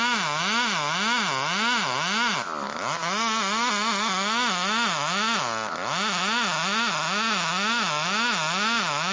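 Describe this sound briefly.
Two-stroke chainsaw ripping lengthwise along a felled ulin (Bornean ironwood) log at high revs.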